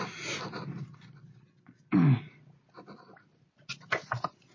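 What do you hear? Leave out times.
A folded paper index card being handled and waved.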